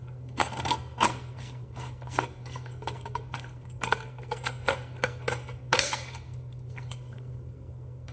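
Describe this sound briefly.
Hard plastic housing of a red three-phase CEE form plug being pried open with a screwdriver and twisted apart by hand: a run of irregular plastic clicks, knocks and scrapes, a few louder knocks along the way.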